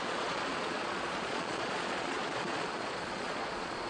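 Sea surf washing on the coast, a steady even wash with no single breaker standing out.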